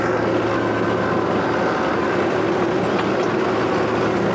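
Kubota B2261 compact tractor's three-cylinder diesel engine running steadily at low revs as the tractor drives slowly forward.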